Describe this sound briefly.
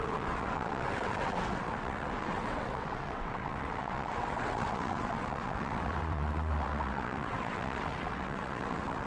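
Multi-lane city highway traffic.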